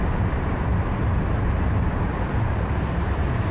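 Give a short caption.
Steady hum of city road traffic heard from above, with a continuous low rumble and no distinct events.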